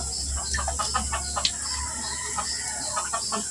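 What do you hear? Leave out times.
Domestic fowl making soft, short calls now and then over a steady hiss.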